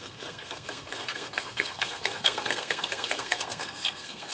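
Wire whisk stirring strawberry coulis into thick custard in a stainless steel saucepan: a fast, continuous run of light clicks and scrapes of the wires against the metal.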